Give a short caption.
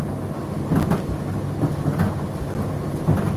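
Indesit IDC8T3 condenser tumble dryer running mid-cycle.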